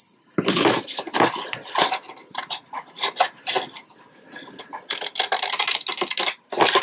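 A paper-covered post-bound album and its paper being handled and turned over on a cutting mat: rustling and sliding in several short bursts with quiet gaps between.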